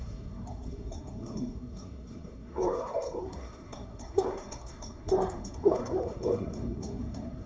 Istanbul ambience princes island
Record ambience at the mountain on Princess Island, Istanbul.
nature, field-recording, ambience, birds, istanbul